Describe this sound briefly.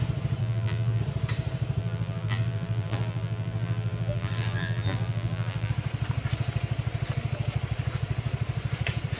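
An engine running steadily at idle: a low, even throb, with a few faint clicks scattered over it.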